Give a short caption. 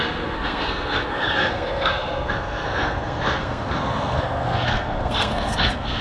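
Steam locomotive working along the line.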